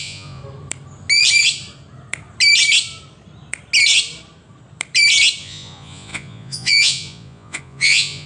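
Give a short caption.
Lovebird 'ngekek' calling.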